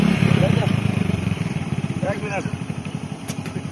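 A stationary commuter train's machinery running with a fast, steady low throb, loudest at the start and easing slightly. Faint voices can be heard above it.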